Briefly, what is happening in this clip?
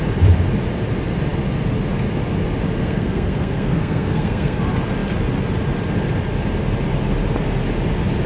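Airbus A319 cockpit.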